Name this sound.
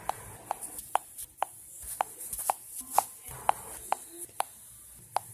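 clicks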